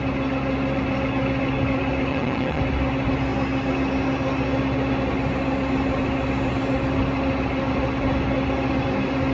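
Lathe running steadily while turning a nylon 6/6 bar, the tool peeling off a long continuous stringy chip: an even machine hum with one constant tone.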